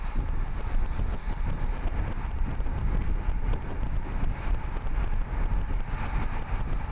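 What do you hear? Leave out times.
Steady wind rush and low buffeting on a bike-mounted camera's microphone as a road bike rides at speed in a group.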